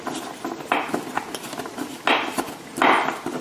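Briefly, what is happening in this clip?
Small hand screwdriver turning a tiny screw into a plastic model part: faint scraping and ticking of the tip in the screw head, with a few sharper clicks.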